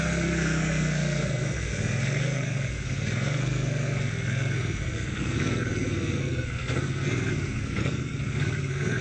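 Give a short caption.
Polaris Sportsman 1000XP ATV's twin-cylinder engine running under throttle.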